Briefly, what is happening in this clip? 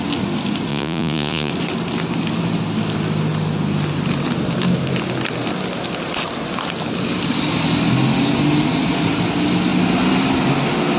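Steady hum of road traffic with engines running, and intermittent crinkling of a clear plastic bag being handled in the fingers.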